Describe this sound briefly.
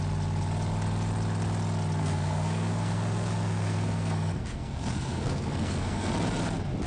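Off-road Jeep engine held at high revs under load as it crawls up a steep rock ledge.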